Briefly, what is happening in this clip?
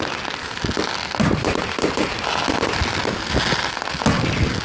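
Fireworks display: aerial shells going off in a continuous run of deep bangs and dense crackling.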